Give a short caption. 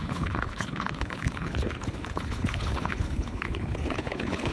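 Wind rumbling on the microphone, mixed with a continuous crackle of small clicks and a few louder pops.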